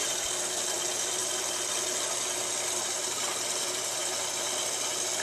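Aquarium pump running: a steady low hum with a faint hiss of moving water.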